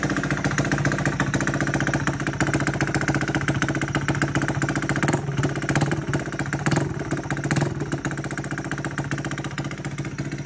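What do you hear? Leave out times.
Honda Grom's single-cylinder engine, fitted with a 181cc big-bore kit, idling steadily on its first start after the rebuild.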